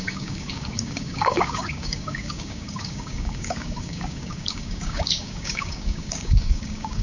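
Canoe being paddled on calm water: faint trickling and dripping of water around the paddle and hull, with small scattered ticks over a steady low rumble. A couple of soft low thumps come near the end.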